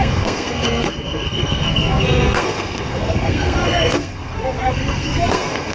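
Firecrackers bursting: five sharp bangs about one to one and a half seconds apart, over the chatter of a large crowd.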